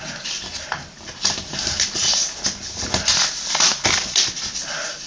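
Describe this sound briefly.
A sheet of origami paper being folded and creased by hand: faint crisp rustles and sharp clicks scattered throughout.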